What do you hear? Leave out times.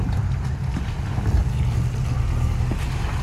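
Off-road truck engine running at crawling speed, a steady low rumble.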